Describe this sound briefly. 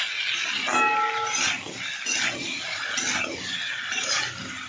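A spatula stirring and scraping vegetables around a metal wok: a run of uneven scrapes with light clinks against the pan.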